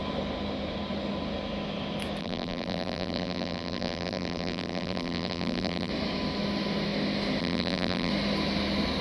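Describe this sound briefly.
Passing trains.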